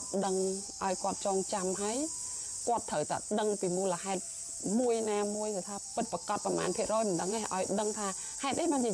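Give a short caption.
A voice speaking almost continuously with short pauses, over a steady high-pitched drone of insects.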